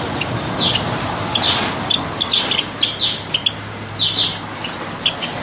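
Caged flock of Java sparrows chirping: many short, sharp high calls, often several a second, over a steady low hum.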